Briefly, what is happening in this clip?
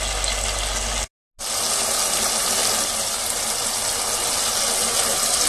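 Tomatoes and green chillies sizzling in oil in a clay pot, with a metal spoon clicking and scraping against the pot as they are stirred.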